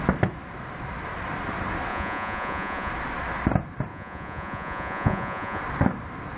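Aerial firework shells bursting in sharp bangs: three in quick succession at the start, two about three and a half seconds in, then single bangs about five and five and a half seconds in, over a steady rushing background noise.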